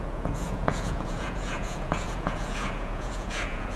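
Chalk writing on a blackboard: a run of short scratching strokes, with sharp ticks where the chalk strikes the board.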